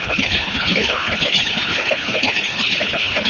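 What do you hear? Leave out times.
Passenger coaches of an express train rolling past close by. The wheels clatter and click rapidly on the track over a steady rushing hiss.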